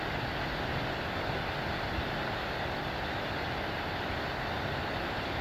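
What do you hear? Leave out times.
Steady background noise with a low rumble, even and unchanging, with no distinct events.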